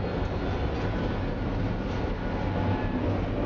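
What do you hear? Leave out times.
Inside a Berlin U-Bahn F87 subway car running along the track: a steady rumble of wheels and running gear with occasional faint clicks.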